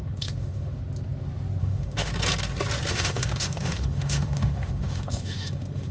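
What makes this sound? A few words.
chewing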